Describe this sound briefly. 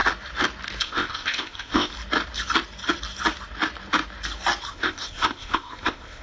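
A person chewing hard clear ice.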